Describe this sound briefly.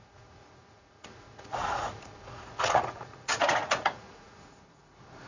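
Tools being rummaged through while searching for a screwdriver.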